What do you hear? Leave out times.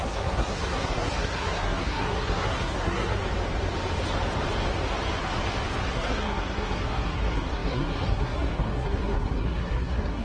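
Airbus A350-1000's Rolls-Royce Trent XWB engines running as the airliner rolls along the runway: a loud, steady jet roar and rumble.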